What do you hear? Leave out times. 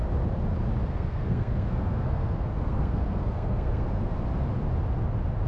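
Steady road noise of a moving car: an even, low rumble of tyres on asphalt and passing air, with no engine revving or other distinct events.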